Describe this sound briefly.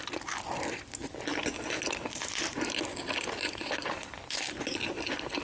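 Close-up eating sounds: a person biting and chewing crispy breakfast food such as bacon, with many sharp, irregular crunches.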